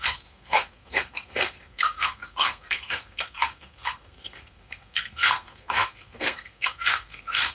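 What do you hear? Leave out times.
Crisp crunching and chewing of raw cucumber close to the microphone: many short crackling bites and chews.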